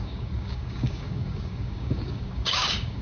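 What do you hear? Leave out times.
Short scraping scuffs of a person's boots on a concrete patio.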